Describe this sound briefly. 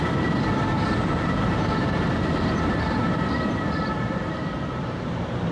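Alstom Citadis electric trams running across a bridge.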